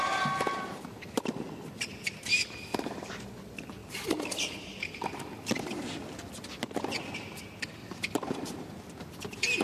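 Tennis balls struck with racquets during baseline rallies on a hard court: sharp pops about every second or so, back and forth between the players.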